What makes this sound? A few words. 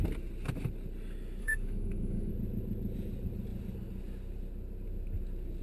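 car engine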